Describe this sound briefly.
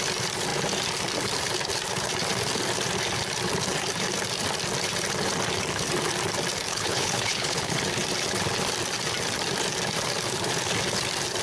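A child's bicycle ridden fast on asphalt: loud, steady rolling noise of the small tyre on the road, with rattling from the bike.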